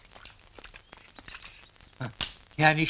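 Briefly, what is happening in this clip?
Small birds chirping and twittering faintly and repeatedly, with scattered light clicks.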